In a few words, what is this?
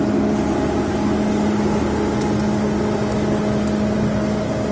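grape harvester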